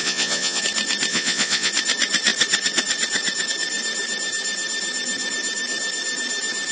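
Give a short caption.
50 W fiber laser marking machine cutting thin brass sheet.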